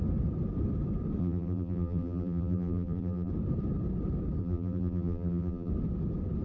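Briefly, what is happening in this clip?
Airbus A320's jet engines heard from inside the cabin while the plane taxis.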